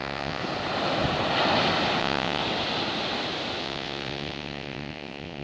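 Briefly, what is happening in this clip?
Heavy storm surf breaking on a sandy beach.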